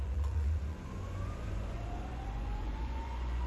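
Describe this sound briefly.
Low rumble of traffic.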